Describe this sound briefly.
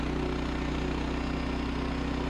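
Woodland Mills HM130 portable bandsaw mill's gas engine running steadily at an even speed.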